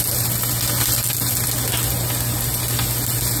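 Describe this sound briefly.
Diced onions sizzling in hot oil in a cast-iron skillet as they brown, a steady frying hiss with scattered small pops and crackles.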